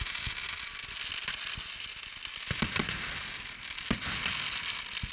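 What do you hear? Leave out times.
Fireworks in a bonfire effigy going off.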